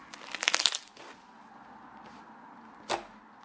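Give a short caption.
Glitter slime being squeezed and stretched by hand, making a crunchy crackle.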